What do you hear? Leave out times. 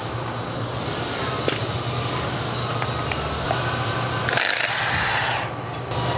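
Work on the car's brake and hub parts: tools knocking and clanking on metal over a steady low shop hum.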